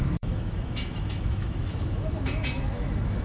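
Steady low rumble of street traffic, with faint voices in the background. The sound drops out for an instant just under half a second in.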